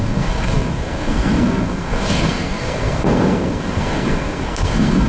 de Septiembre, Centro, León, Gto., Mexico - Caminando por las criptas del templo expiatorio.
Walking through the crypts of the expiatorio temple.
Going down from the stairs at the entrance of the crypts and walking through its corridors trying to avoid the few people that were there that day.
*I think some electrical installations caused some interference.
I made this recording on March 29th, 2022, at 5:46 p.m.
I used a Tascam DR-05X with its built-in microphones.
Original Recording:
Type: Stereo
Bajando desde las escaleras de la entrada de las criptas y caminando por sus pasillos tratando de evitar la poca gente que había ese día.
*Creo que algunas instalaciones eléctricas causaron algunas interferencias.
Esta grabación la hice el 29 de marzo de 2022 a las 17:46 horas.
Usé un Tascam DR-05X con sus micrófonos incorporados.